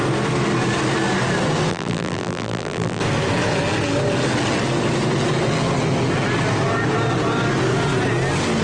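Dirt-track modified race cars' V8 engines running hard as the field laps the oval, a steady loud drone with no let-up.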